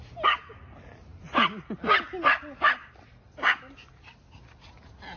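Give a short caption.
Small dog barking in short, sharp, high yaps, over and over in quick runs.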